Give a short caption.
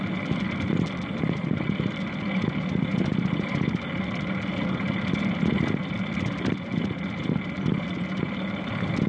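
Longboard wheels rolling on pavement in a steady rumble.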